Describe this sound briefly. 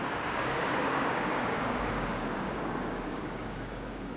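Road traffic: two vehicles pass in turn.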